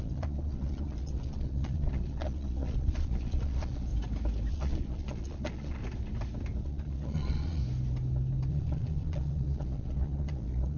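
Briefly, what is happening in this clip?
Chevrolet Silverado pickup crawling along a rough dirt trail in four-wheel drive high, its engine running low and steady, with scattered clicks and rattles as the truck jolts over the ground.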